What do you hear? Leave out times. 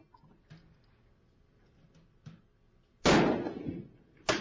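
.22 LR rifle firing SK semi-auto rimfire rounds.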